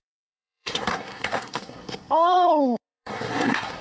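Skateboard knocking and clattering: a run of sharp knocks of board and wheels on hard ground, then a short shout that rises and falls in pitch. After an abrupt cut, more skateboard knocks follow, with one sharp smack near the end.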